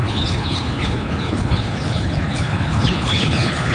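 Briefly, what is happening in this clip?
Many small birds chirping and calling.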